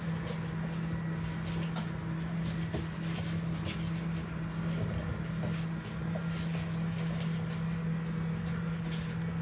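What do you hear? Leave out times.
Paper rustling and crinkling as rolled paper tubes are handled and a sheet is rolled into a tube, in irregular short bursts over a steady low hum.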